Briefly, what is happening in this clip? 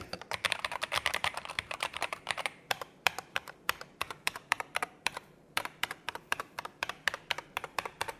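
Typing on an EPOMAKER Brick 87 tenkeyless mechanical keyboard.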